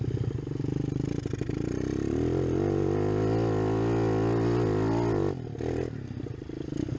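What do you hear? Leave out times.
Big-bore Kawasaki KLX110 pit bike's single-cylinder four-stroke engine, heard from on board while being ridden. Its pitch climbs and falls several times as the rider works the throttle through the gears, with short dips when the throttle closes.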